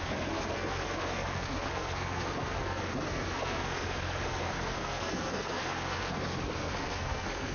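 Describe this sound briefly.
Fast river current rushing and splashing around a canoe running through rapids: a steady, loud water rush.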